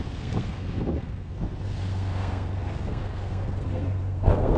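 Fishing boat's engine running with a steady low hum under heavy wind buffeting the microphone; the wind noise jumps sharply louder about four and a half seconds in.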